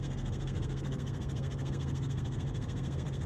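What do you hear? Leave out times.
Helicopter cabin noise: the rotor and engine drone steadily under a strong, constant low hum.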